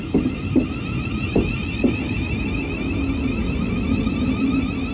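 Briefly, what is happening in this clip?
Two coupled Class 707 Desiro City electric multiple units passing close by at low speed. Their wheels clack in close pairs over rail joints and pointwork, over a steady rumble.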